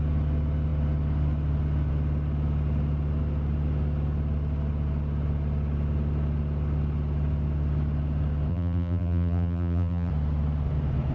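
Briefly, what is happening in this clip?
Aeronca 11BC Chief light aircraft's engine and propeller droning steadily in flight, heard from inside the cabin with airflow noise.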